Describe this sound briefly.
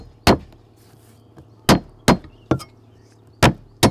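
Cleaver chopping through a root onto a thick wooden chopping block: about ten sharp knocks at an uneven pace, often in quick pairs.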